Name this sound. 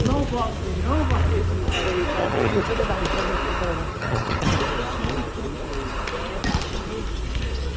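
volleyball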